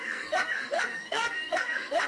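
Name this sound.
man's voice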